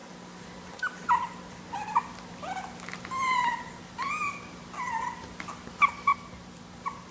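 Young puggle puppies whimpering and squeaking, about ten short, high-pitched cries, some rising and some falling in pitch.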